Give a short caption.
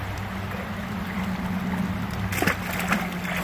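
River water running steadily.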